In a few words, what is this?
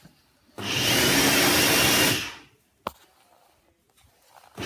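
blender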